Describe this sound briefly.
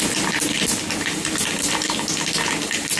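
Hot oil sizzling and crackling in a frying pan as dried red chillies, garlic, urad dal, cumin and mustard seeds fry for a tempering (tadka).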